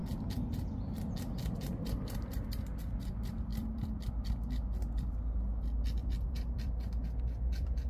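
A blade scraping the scales off a snapper over a plastic bucket: quick, rhythmic scraping strokes, about four a second, with a few short pauses.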